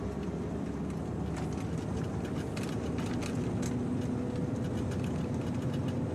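Truck driving at steady speed, heard inside the cab: a steady low engine and road rumble, with a lower hum joining about four seconds in and scattered light ticks.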